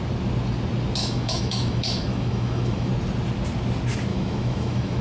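A 52-inch Harbor Breeze Pawtucket ceiling fan running: a steady low hum, with a few light clicks about half a second in and again near the end.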